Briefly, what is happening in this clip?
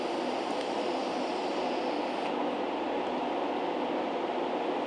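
Steady machine drone, like a shop fan or compressor running.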